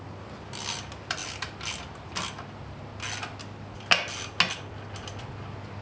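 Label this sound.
ratchet wrench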